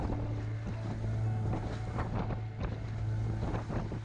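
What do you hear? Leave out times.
Small boat's outboard motor running at a steady hum, with heavy wind buffeting the microphone and choppy water against the hull.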